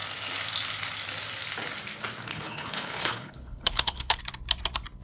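Sliced onion sizzling as it fries in a pan, stirred with a spatula. About three and a half seconds in this gives way to a quick, irregular run of keyboard-typing clicks.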